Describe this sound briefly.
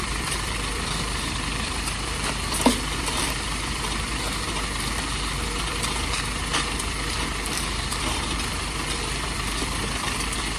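Minibus engine idling steadily.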